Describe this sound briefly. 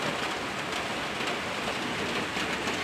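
Heavy monsoon rain falling steadily on a street and the surfaces around it: a dense, even hiss of rain.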